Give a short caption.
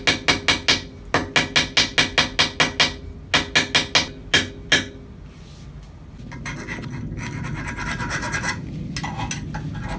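Hand work on metal at a bench vise.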